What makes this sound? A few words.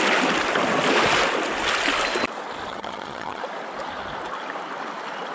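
stream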